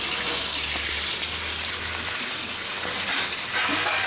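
Water gushing from a tap into a bucket: a steady rush and splatter, with louder splashes about three and four seconds in as a child's hand slaps into the stream.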